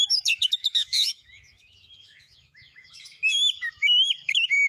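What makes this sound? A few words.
magpie-robin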